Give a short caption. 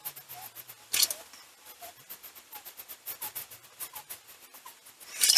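Vintage Gillette Flare Tip safety razor with a Feather blade scraping through lathered stubble on a first pass with the grain.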